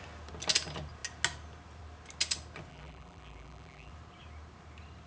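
Powerbuilt click-type torque wrench, set to 100 ft-lb, tightening a wheel lug nut. Several sharp metallic clicks in the first three seconds, some in close pairs, as the ratchet works and the wrench clicks over at its set torque.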